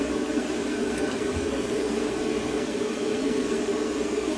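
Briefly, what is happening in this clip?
Internal cooling fan of a TOPDON T120A battery charger/power supply running steadily after the charging output has been switched off: its normal cool-down run.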